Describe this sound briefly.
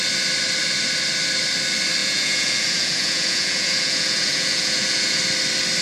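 Bobcat SG60 stump grinder's hydraulically driven cutting wheel spinning freely, with the loader's engine running, making a steady mechanical whine.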